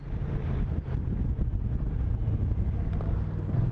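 Kymco AK550 maxi-scooter's 550 cc parallel-twin engine running at a steady cruise, with wind noise, its engine note growing stronger near the end.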